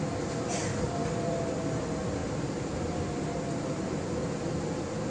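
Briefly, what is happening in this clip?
Steady running noise of an Okinawa Yui Rail monorail, heard from inside the front car. A faint whine sinks slowly in pitch as the train slows into a station.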